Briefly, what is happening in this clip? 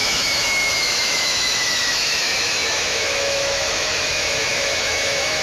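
Jet-powered semi truck's jet engines running very loud and steady, flames shooting from the stacks.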